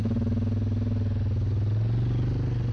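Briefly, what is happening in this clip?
ATV engine running under constant throttle changes, its pitch rising and falling as the quad picks its way over rough, muddy trail.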